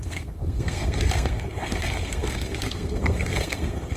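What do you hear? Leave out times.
Plastic sheeting rustling and crinkling as it is handled, with scattered knocks of stones being set down, over wind rumbling on the microphone.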